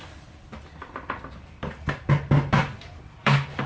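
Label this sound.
plastic bucket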